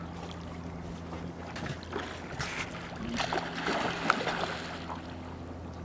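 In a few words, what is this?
boat engine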